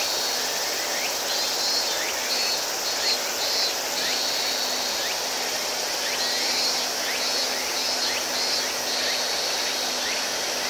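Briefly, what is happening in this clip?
Outdoor ambience of insects chirping in short repeated pulses, with a steady low hum and a constant background hiss.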